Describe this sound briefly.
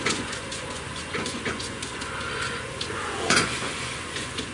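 Flat paintbrush dabbing and dragging oil paint across a painting surface: faint, irregular little ticks.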